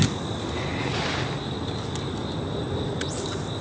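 Steady chorus of crickets, an even high-pitched drone. A brief sound comes just after it begins, and a short rising high sweep about three seconds in.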